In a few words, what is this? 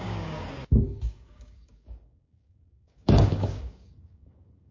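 machine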